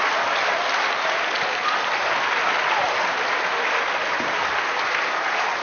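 Large audience clapping, a dense steady applause that eases off gradually near the end.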